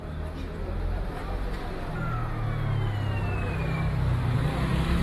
Zhongzheng, Keelung - Intersection
A group of people gathered in front of the temple, Traditional temple festivals, Sony PCM D50 + Soundman OKM II
基隆市 (Keelung City), 中華民國, June 2012